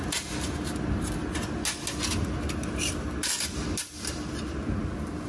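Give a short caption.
Handheld fiber laser welder with wire feeder: a steady low rumble with several sharp clicks.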